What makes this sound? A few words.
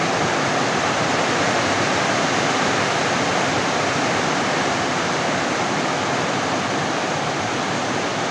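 rain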